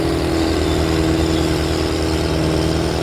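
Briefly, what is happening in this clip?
Ford 7600 tractor's four-cylinder diesel engine running steadily under full load as it drags a pulling sled down the track.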